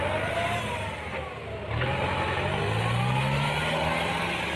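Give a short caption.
Kubota M9540 tractor's diesel engine running as the tractor is driven in a brake test.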